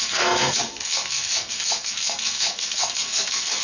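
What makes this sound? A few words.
clatter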